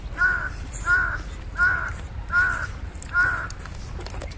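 A bird calling five times in an even series, one short call about every three-quarters of a second, then stopping.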